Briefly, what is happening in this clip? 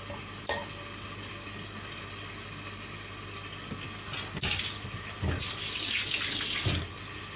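Metal spoon clinking and scraping against a stainless steel mixing bowl while scooping pork filling: a few single knocks.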